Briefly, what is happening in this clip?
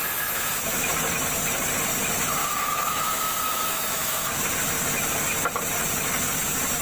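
Large bandsaw running and cutting through a block of wood: a steady hiss and machine hum with a faint whine at times.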